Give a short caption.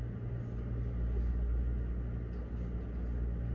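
Steady low electrical or machine hum made of several evenly spaced low pitches, with a few faint light ticks over it.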